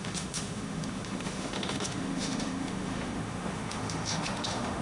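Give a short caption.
Thin aluminum soda-can sheet being folded over and pressed flat with an empty pen on a wooden board.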